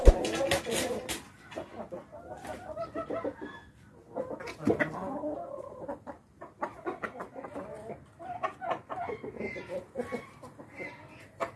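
Chickens clucking: a long run of short, low calls, with a few sharp clicks at the very start.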